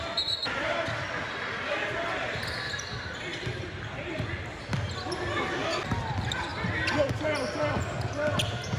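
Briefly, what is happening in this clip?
Live sound of an indoor basketball game: the ball dribbling on a hardwood court, with players and spectators talking and calling out in the echoing gym.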